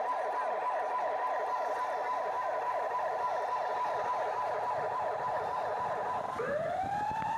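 Vehicle siren sounding close by in a fast repeating yelp. About six seconds in it switches to a slow rising wail.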